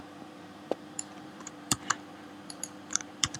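Computer keyboard typing: about a dozen faint, irregularly spaced key clicks over a faint steady hum.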